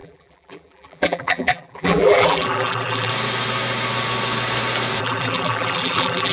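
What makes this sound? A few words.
lathe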